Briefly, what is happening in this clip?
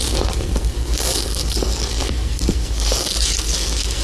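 Fingertips rubbing, pressing and squeezing the silicone ear models of a binaural microphone, heard close up: repeated soft rubbing swishes mixed with many small crackles and pops.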